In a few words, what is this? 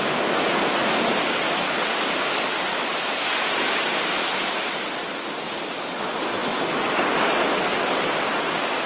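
ocean waves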